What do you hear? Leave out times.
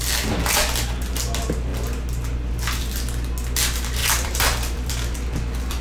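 Foil wrappers of 2021 Topps Chrome Formula 1 trading-card packs crinkling as they are torn and handled.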